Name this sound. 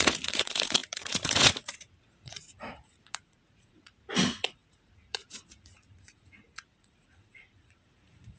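plastic bag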